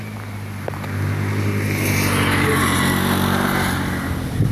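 A motor vehicle's engine running, growing louder to a peak about halfway through and then fading as it passes. A few dull thumps near the end.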